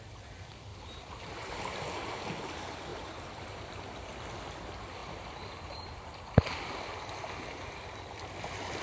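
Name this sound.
waves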